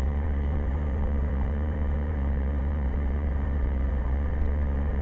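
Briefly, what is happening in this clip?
Steady low hum of a 700-watt microwave running off a power inverter, mixed with a van engine held at raised revs to keep the alternator charging.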